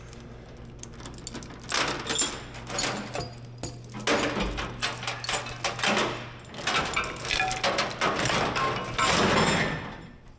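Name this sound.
chain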